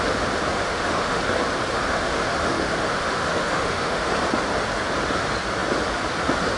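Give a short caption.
A steady, even rushing noise with no pitch or rhythm.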